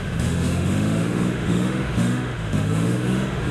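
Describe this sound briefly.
Old Willys and Kaiser Jeep engines working up a steep, rutted dirt trail, the revs rising and falling over and over as the Jeeps crawl over the ruts.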